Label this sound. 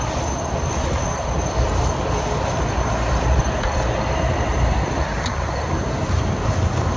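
cricket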